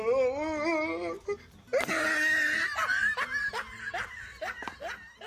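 Wordless vocal sounds: a long wail with a wavering pitch, then a run of short breathy pulses about three a second.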